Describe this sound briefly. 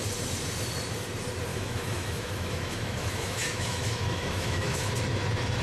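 Freight train of hopper cars rolling past: a steady rumble of steel wheels on rail, with high-pitched wheel squeals coming and going and a few clacks over rail joints.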